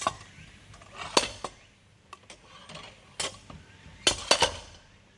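Logosol Smart Splitter's weight dropped under its own weight onto the blade, splitting firewood: several sharp metallic clanks with a short ring, two close together about four seconds in.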